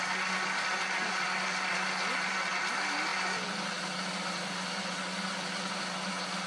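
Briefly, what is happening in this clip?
Electric countertop blender running at full speed, grinding chillies, shallots, garlic and turmeric with a little water into a spice paste.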